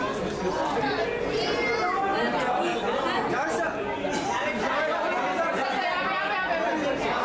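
Overlapping chatter of several people talking at once, with no single voice standing out.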